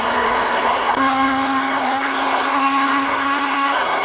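Meuser M1 L centre lathe running under power: a steady motor-and-gear whine with a clear pitch that steps up slightly about a second in.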